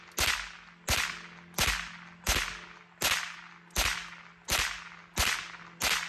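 Winchester Wildcat .22LR semi-automatic rifle firing Fiocchi 40-grain copper-plated round-nose rounds unsuppressed: about ten sharp shots at an even pace, roughly seven-tenths of a second apart. The string stops near the end as the 25-round magazine runs empty.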